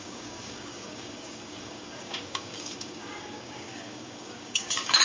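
Cut cluster beans dropped by hand into a steel pot of hot water on a gas stove. A few light clatters come about two and a half seconds in, then a louder burst of splashing and rattling near the end, over a steady low background hiss.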